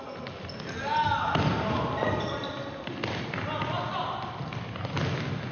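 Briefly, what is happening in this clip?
Futsal play in a sports hall: players shouting and calling to each other, with the ball being kicked and bouncing on the wooden floor, all echoing in the hall.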